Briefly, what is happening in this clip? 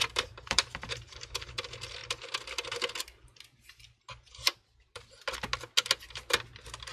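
Irregular sharp clicks, taps and rubbing from hands and a screwdriver working on a computer's metal chassis and circuit board as the motherboard's screws and cable connectors are undone, with a few short pauses.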